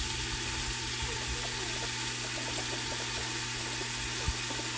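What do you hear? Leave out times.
A steady low mechanical hum, like a motor or engine running, over a faint sizzle from meat searing in the pot. Small clicks come from a knife cutting a bell pepper.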